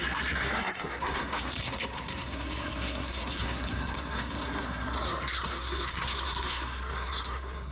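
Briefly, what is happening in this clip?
Komatsu D20P crawler bulldozer's diesel engine running steadily.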